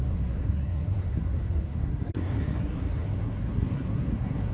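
Street traffic noise: a steady low engine rumble from passing cars and motorbikes. The sound drops out for an instant about two seconds in.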